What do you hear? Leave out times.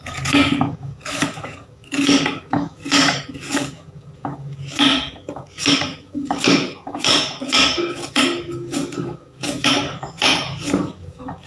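Large knife slicing crisp banana stem heart on a wooden board.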